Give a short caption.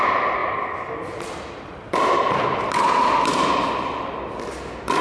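A pickleball rally.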